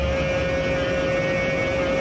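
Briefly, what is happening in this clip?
Battery-powered toy fire truck's small electric motor and gearing humming steadily as its aerial ladder rises.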